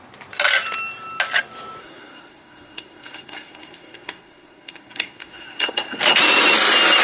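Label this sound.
cordless screwdriver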